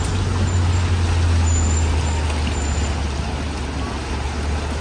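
Open-sided safari ride truck's engine running as it drives along, a steady low drone that eases off a little over the last seconds.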